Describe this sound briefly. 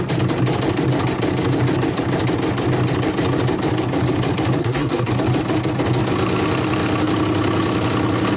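CNY portable computerized embroidery machine stitching at speed: a fast, even run of needle strokes over the motor's hum.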